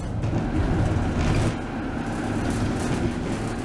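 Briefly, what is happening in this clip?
Inside a Konstal 105N tram in motion: steady rumble and rattle of the car running over the rails.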